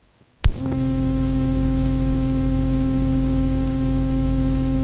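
Panasonic RQ-V153 radio/cassette player: two clicks as a switch on top is worked, then a faint steady electrical hum with a buzzy tone from the radio's output, starting about a second in.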